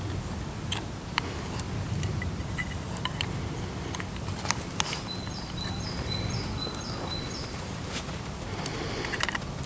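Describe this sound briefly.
Small metal clicks and scrapes, in no steady rhythm, as copper wire is bent with pliers around a steel mandrel.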